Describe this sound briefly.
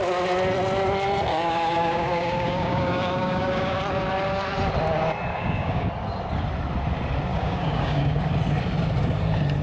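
Rally cars at full throttle.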